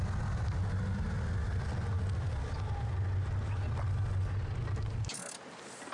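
Car engine idling with a steady low rumble that cuts off about four and a half seconds in, followed by a short burst of noise and a few faint knocks.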